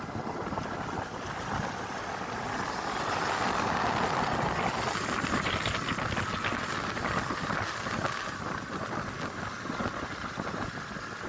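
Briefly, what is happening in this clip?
Gearless motor scooter being ridden along a road: the engine running under steady wind rush on the microphone.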